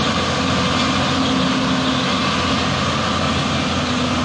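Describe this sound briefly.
Hyundai crawler excavator's diesel engine running steadily under hydraulic load as the machine lifts its boom and travels on its steel tracks, with track clatter.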